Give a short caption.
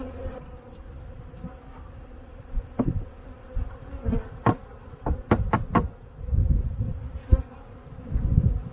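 Honeybees buzzing in a steady hum around an open hive that robber bees are raiding, with a few bees sweeping close past the microphone.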